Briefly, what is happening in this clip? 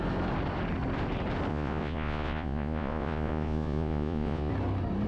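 ATV engine running under way, its pitch rising and falling again and again as the throttle is worked, with wind noise on the microphone.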